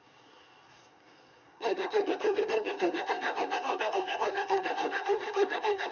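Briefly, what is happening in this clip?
Metal file rasping along a wooden axe handle in quick, rapidly repeated strokes, shaping the wood.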